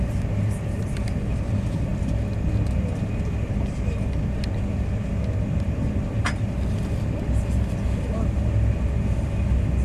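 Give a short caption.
Steady low rumble of a Thalys TGV high-speed train running at speed, heard inside the passenger car, with a faint high whine and a couple of small clicks.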